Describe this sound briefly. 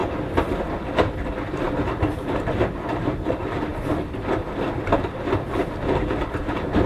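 Hoover Dynamic Next front-loading washing machine mid-wash: the drum tumbling the wet load with sloshing and clatter.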